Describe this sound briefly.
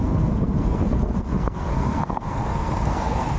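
Floodwater churning and splashing across a flooded street, with heavy wind buffeting the microphone.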